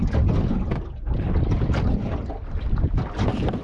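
Strong wind buffeting the microphone out on open water, a loud rushing with gusty flutters, easing briefly about a second in.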